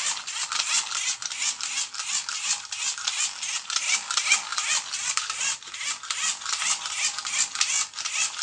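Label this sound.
toy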